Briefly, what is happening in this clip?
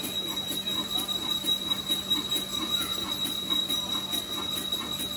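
Large stationary engine running steadily.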